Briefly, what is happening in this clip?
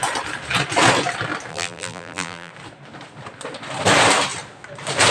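Plastic vacuum storage bags packed with clothes crinkling and rustling as they are lifted and handled.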